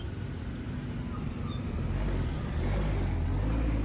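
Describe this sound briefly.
Busy street traffic: a steady low rumble of passing vehicles.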